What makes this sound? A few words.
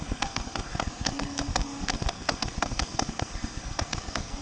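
hands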